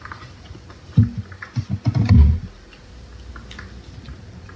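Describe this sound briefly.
Small plastic toy pieces of a Schleich rabbit hutch being handled and clicked into place on a tabletop: scattered light clicks.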